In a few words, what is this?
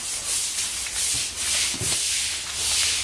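scraping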